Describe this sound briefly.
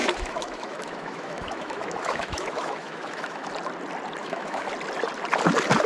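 River water running steadily past a wading angler, an even rush of current with a few light splashes.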